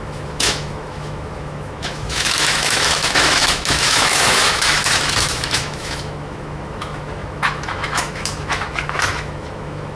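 A large sheet of paper rustling and crinkling as hands smooth it and lay a flexible drafting ruler over it, followed by a few light clicks and taps of tools on the workbench. A low steady hum runs underneath.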